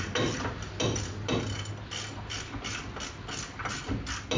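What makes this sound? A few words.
ratchet wrench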